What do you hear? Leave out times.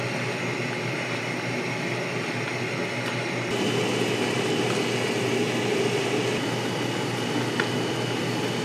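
Automatic ramen cooker running with a steady whirring hum.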